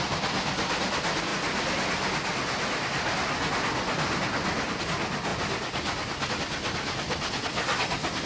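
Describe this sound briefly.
NSW 38 class steam locomotive running, a steady noisy rush of exhaust and wheels.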